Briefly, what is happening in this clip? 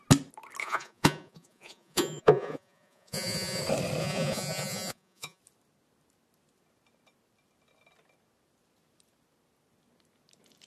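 A run of quick knocks and clicks from handling things on a kitchen counter.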